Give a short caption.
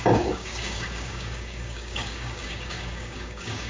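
LG F4V310SNEH direct-drive front-loading washing machine starting its cycle: water running in to fill the drum, over a steady low hum.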